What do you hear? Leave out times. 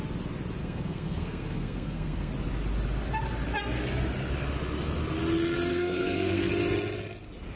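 Heavy diesel coach engine running under street traffic.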